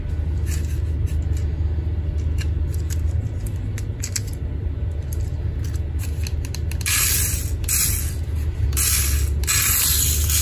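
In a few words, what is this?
RC car motor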